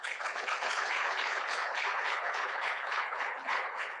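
Audience applauding: many hands clapping together, starting at once and keeping up at a steady level.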